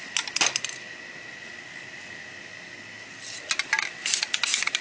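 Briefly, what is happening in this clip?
Aerosol spray paint cans being handled and sprayed: short hisses of spray and scattered sharp clicks and rattles.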